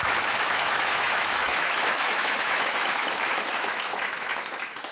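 Church congregation applauding, a dense steady clapping that fades out near the end.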